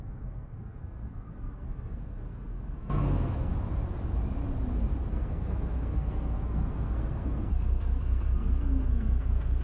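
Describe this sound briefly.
Outdoor city street ambience with a heavy, steady low rumble of passing traffic.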